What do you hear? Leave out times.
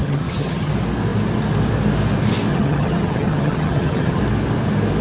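A steady low hum.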